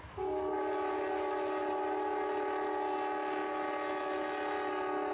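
Amtrak diesel locomotive's air horn sounding one long blast of several tones at once, starting about half a second in, over the rumble of the approaching passenger train; the chord drops slightly in pitch near the end as the locomotive passes.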